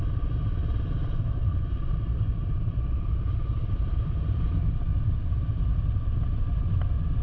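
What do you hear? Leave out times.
Motorcycle engine running on the move, its pitch drifting gently up and down over a loud, steady low rumble.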